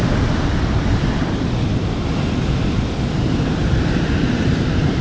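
Wind buffeting the microphone in a steady low rumble, with sea surf behind it.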